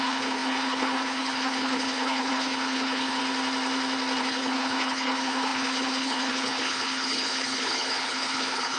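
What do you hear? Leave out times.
Metal lathe turning a bar while the tool takes a roughing cut along it: a steady machine hum with a high whine above it.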